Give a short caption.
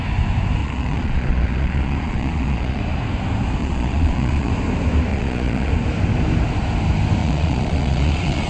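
Steady road traffic passing close by on a wet multi-lane road: car engines and tyre hiss on wet pavement.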